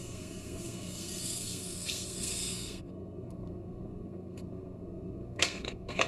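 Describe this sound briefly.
Carbonated soda hissing out of a plastic bottle as its screw cap is twisted loose.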